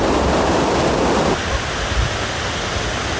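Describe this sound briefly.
Sea surf breaking and washing over a rocky reef as a steady rush of noise.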